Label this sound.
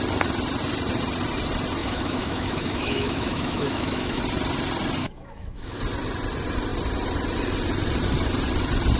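hiss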